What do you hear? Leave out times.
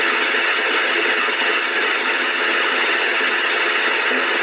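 FM radio static: a steady hiss from a tuner on 91.8 MHz with no station audio coming through, the Sporadic-E signal lost in the noise.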